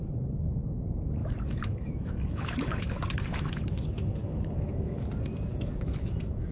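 A small fish splashing in slushy water as it is pulled up through a hole in the ice, with a cluster of splashes, drips and small clicks about one and a half to four and a half seconds in, over a steady low rumble.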